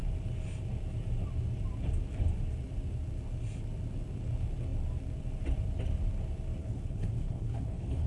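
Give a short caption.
Passenger train running on the rails, heard from aboard: a steady low rumble of wheels on track.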